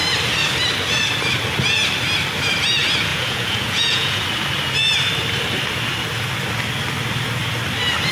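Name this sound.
animal calls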